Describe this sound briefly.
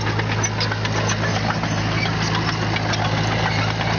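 Bulldozer's diesel engine running steadily.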